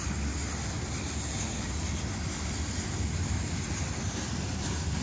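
A heavily loaded freight train of open hopper cars rolling past close by: a steady, loud rumble of steel wheels on the rails, with a steady high hiss over it.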